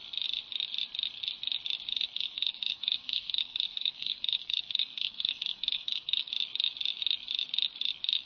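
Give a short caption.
Wetland animal calls.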